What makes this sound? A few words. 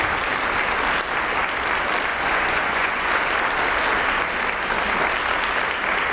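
applause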